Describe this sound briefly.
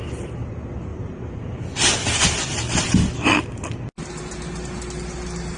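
Plastic shopping bag rustling and crinkling as a cat wriggles inside it.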